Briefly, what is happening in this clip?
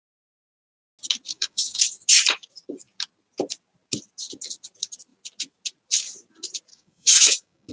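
Hands handling paper cutouts and a glue stick on a desk: scattered light taps, clicks and paper rustles.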